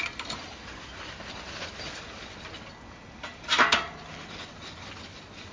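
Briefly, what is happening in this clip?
Irregular clinks and knocks of a spoon against small clay spice pots, with raw chicken pieces being handled on a wooden board as they are seasoned.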